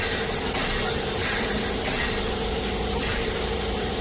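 Narrow-gauge steam locomotive 99 7241-5 standing with steam up: a steady low hum and hiss under sharp metallic knocks that come irregularly, about once a second.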